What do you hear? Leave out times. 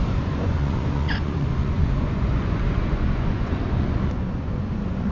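A steady low rumble of background noise.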